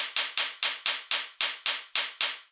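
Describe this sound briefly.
Kitchen knife chopping on a wooden cutting board.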